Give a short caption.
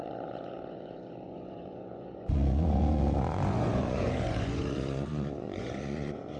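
Dirt bike and ATV engines revving hard and accelerating, the pitch climbing and dropping back through the gear changes. The sound jumps abruptly a few times as it cuts to another run.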